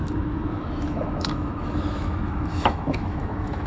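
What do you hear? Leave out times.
Wind rumbling on the microphone.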